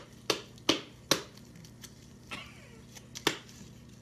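Bare hands patting and slapping a ball of cookie dough: three sharp slaps in the first second and a half, then two fainter ones.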